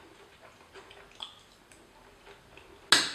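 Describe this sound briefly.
Metal spoon clinking and scraping against a ceramic plate as food is scooped up, a string of short irregular clicks.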